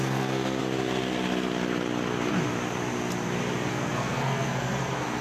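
A motor vehicle's engine passing close by, a steady hum that swells about a second in and then fades, over a constant wash of surf and wind.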